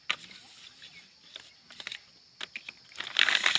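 Plastic bag crinkling as a bag-wrapped submersible pump motor is gripped and handled. A few sharp clicks come first. The crinkling is loudest for about a second near the end.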